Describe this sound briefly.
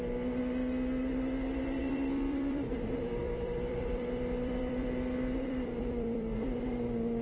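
Peugeot 306 Maxi rally car's four-cylinder engine heard from inside the cabin, running hard at high revs. Its pitch dips and jumps at each gear change, several times over.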